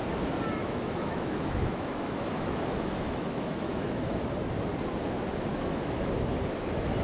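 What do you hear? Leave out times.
Sea surf washing onto the beach in a steady wash of noise, with wind buffeting the microphone.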